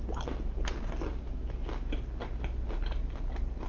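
A person chewing a mouthful of crisp tempura, with irregular soft crunches and mouth clicks, several a second.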